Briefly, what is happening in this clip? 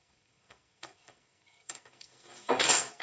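Scattered light taps and clicks of a steel ruler and a strip of polyester filter film being handled and set down on a wooden tabletop.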